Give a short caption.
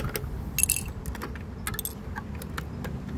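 Plastic Lego bricks and plates clicking and clattering as they are pulled off the model and handled.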